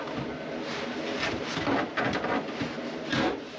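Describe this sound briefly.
Scattered sharp clicks and knocks at irregular intervals as a fuel tank and its fittings are handled and fitted to a car's underside, over a steady low hum.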